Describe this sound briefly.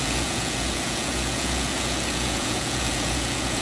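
Avro Lancaster bomber's four Rolls-Royce Merlin V12 engines running together on the ground, propellers turning, a steady, unchanging deep sound.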